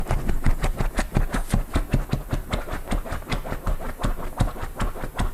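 A dog's claws scratching rapidly at a fabric-upholstered chair: a fast, even run of scratch strokes, several a second.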